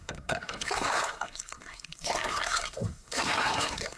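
A hooked bream splashing and thrashing at the surface as it is drawn up by hand on the line, water sloshing in several irregular bursts.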